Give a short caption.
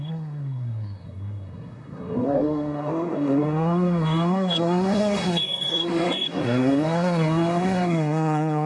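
Rally car engines at full throttle as several cars pass one after another, revving up and falling back through gear changes.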